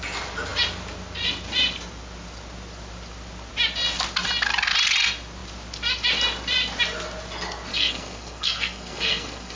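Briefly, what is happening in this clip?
Java sparrows giving short chipping calls, singly and in quick clusters.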